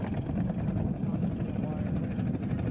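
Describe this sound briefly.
M1 Abrams tank driving over desert ground: a steady rumble of the gas-turbine engine and tracks.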